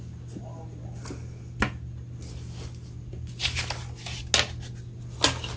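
Paper and craft pieces being handled on a tabletop: a sharp tap, then a run of short papery rustles and taps in the second half.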